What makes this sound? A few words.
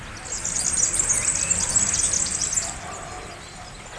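bird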